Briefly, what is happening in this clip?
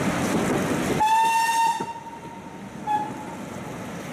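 GWR Manor class 4-6-0 steam locomotive running close by.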